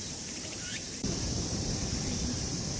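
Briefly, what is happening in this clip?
Steady high insect buzz of a summer outdoor enclosure.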